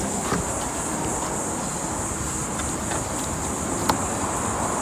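Steady high-pitched insect chorus, with a faint tap about four seconds in.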